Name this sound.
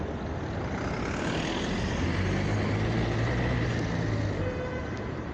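vehicle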